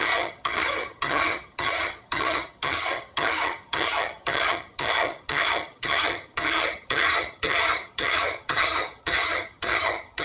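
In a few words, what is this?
metal file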